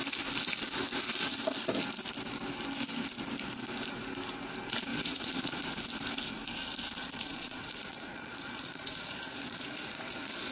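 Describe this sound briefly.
Tiny meatballs simmering in a reddish sauce in a miniature ceramic saucepan, giving a steady fine sizzling crackle with small pops.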